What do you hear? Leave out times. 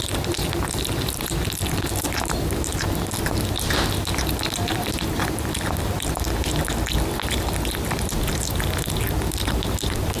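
Two kittens eating wet food from a plate, close up: a dense, irregular run of sharp wet clicks and smacks from their chewing and lapping.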